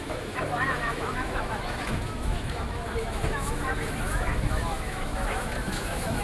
Ln., Linyi St., Zhongzheng Dist., Taipei City - Traditional markets